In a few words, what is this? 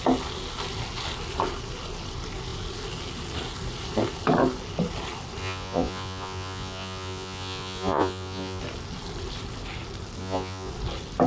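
frying pan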